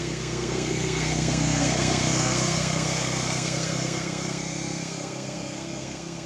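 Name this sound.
vehicle engine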